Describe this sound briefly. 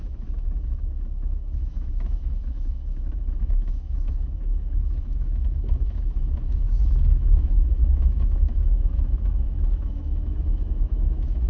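Jeep driving slowly over a rough four-wheel-drive track: a steady low rumble of engine and tyres, with occasional sharp knocks and rattles from bumps.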